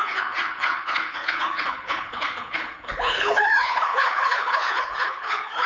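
Two women laughing hard together in a fast, unbroken run of breathy laughs.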